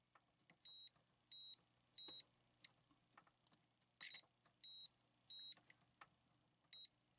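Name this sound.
logic probe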